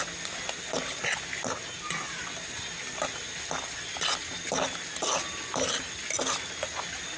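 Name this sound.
stirring spoon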